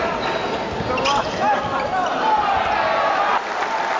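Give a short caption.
Crowd in a large indoor handball arena: a steady noise of many voices.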